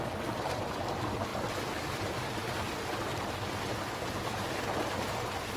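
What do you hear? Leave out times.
A heavy jet of water pouring from a pipe into a concrete tank, gushing and splashing steadily, with hands being rinsed under the flow.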